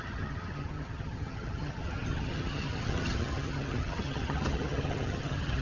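A minivan driving slowly past close by, a low engine and tyre rumble that swells and is loudest about three and a half seconds in.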